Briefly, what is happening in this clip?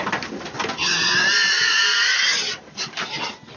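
Pigs crowded in a livestock transport trailer making short grunting sounds.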